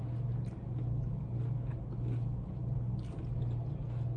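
Soft chewing and mouth sounds of people eating, with a few faint clicks, over a steady low hum.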